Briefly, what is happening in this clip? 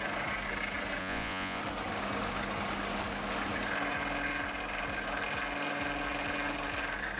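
Milling machine running with its milling cutter taking a cut across a metal block: a steady machine whir with a humming tone.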